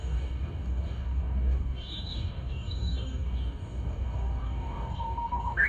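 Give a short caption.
Japanese bush warbler (uguisu) calling.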